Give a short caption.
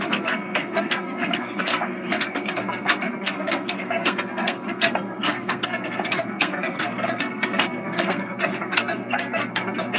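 Many vintage nickel-plated Westclox wind-up alarm clocks ticking together, their faint ticks overlapping in a dense, uneven patter with no single beat.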